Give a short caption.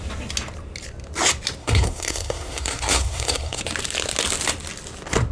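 Plastic shrink wrap being torn and crumpled off a sealed trading-card hobby box, in irregular crinkling bursts with sharp crackles.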